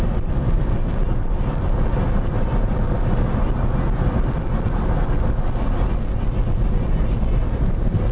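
Volkswagen Transporter camper van driving: steady, loud low rumble of road and engine noise, with a faint steady hum above it.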